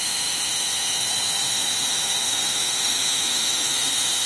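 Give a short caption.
Electric motor and belt-driven sanding drum of a CNC profile sander running steadily, a hum with a high abrasive hiss as the drum works along an aluminium extrusion.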